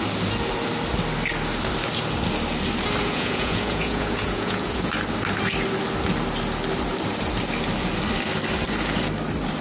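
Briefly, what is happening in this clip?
Oil sizzling steadily in a kadai of frying potato, peanuts and onion as two raw eggs are cracked in.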